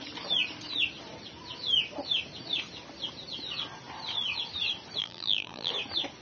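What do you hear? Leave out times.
Chickens calling.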